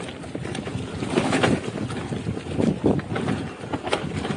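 Mountain bike riding fast down a dry, dusty dirt trail: tyres rolling over loose dirt, with clicks and knocks from the bike rattling over bumps and wind on the microphone.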